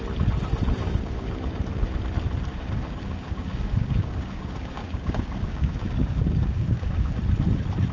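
Yanmar two-wheel hand tractor's single-cylinder diesel engine running steadily while it drags a leveling board through a flooded paddy.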